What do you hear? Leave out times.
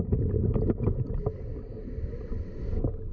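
Scuba breathing heard underwater through a camera housing: a steady, muffled rumble of regulator bubbles and water.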